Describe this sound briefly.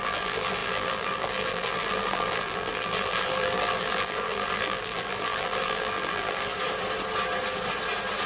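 Tube ice pouring from a 3-ton-per-day tube ice machine's outlet into a plastic basin during harvest.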